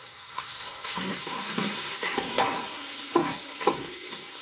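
Chopped onions frying in hot oil in a cooking pot, sizzling louder from about half a second in, with a spoon knocking and scraping against the pot several times as they are stirred while they brown.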